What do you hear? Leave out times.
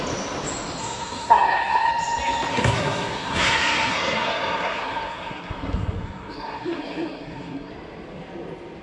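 Futsal ball being kicked and bouncing on an indoor court, a few sharp thuds echoing in a large hall.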